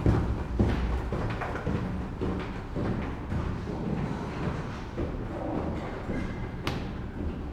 Poznan, Fredry street, Grand Theater - practice
recorded in one of the corridors of the Grand Theatre in Poznan. Orchestra member practicing their instrument. A few employees walk across the corridor giving me suspicious looks. One of them sings a little tune. (sony d50)
Poznań, Poland, 9 June 2018